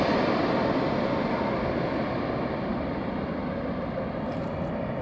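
Pegasus airliner's jet engines, a steady rushing roar that fades and grows duller as the plane lands and moves away down the runway.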